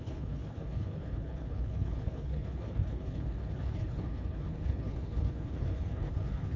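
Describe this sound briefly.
Steady low rumble inside an airliner cabin during taxi.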